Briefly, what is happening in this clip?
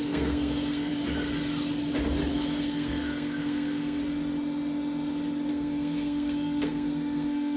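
Cylinder boring machine running with a steady motor hum.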